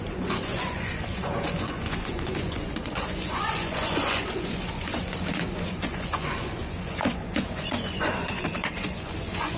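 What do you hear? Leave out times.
Gloved hands squeezing and kneading wet cement paste in a bucket: irregular wet squelches, slaps and small clicks.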